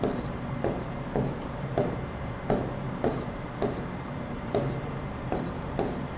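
A pen tapping and dabbing dots onto a writing board, about two taps a second, some with a short scratch, over a steady low hum.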